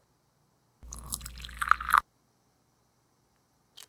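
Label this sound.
pouring tea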